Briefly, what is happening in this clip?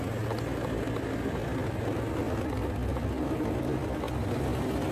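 Motorcycle engine running steadily while riding, with road and wind noise.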